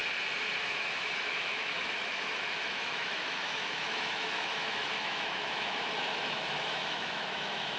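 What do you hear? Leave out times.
Boeing 737-800's CFM56-7B turbofan engines running at low thrust as the airliner taxis: a steady jet whine over a broad rush.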